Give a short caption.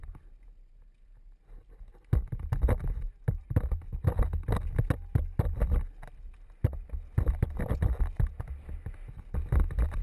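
Downhill mountain bike rattling and clattering over a rocky dirt track, heard from a helmet-mounted camera, with wind rumbling on the microphone.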